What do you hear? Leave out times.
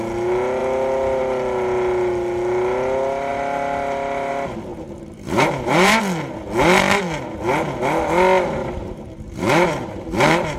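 1980 Honda CB750C's air-cooled DOHC inline-four running through a Carpy's 4-into-1 exhaust with the baffle in, blipped repeatedly from idle.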